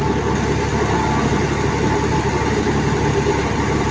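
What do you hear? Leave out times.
An engine running steadily at one even speed, with no change in pitch or load: the power unit of a sand-piling rig at work.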